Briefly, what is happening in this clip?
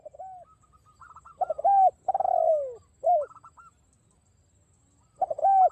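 A spotted dove and a zebra dove cooing.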